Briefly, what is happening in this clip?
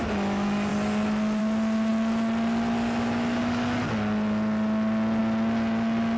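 A Ford Escort rally car's engine heard from inside the cabin.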